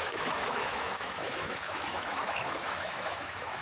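Water washing steadily at the shore, a soft, even rush.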